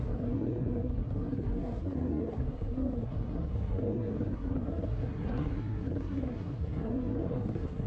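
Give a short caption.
Single-cylinder two-stroke dirt bike engine of a KTM 300 XC-W Six Days, heard close up from the bike. It is ridden hard the whole time, revving up and down with the throttle and shifts.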